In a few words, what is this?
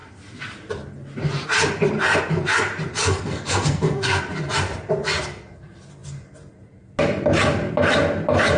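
sanding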